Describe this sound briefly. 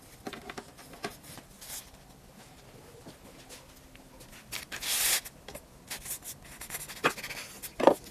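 Close-up handling sounds of a filled lavash shawarma wrap being rolled on a wooden table: soft rustling and rubbing of the flatbread.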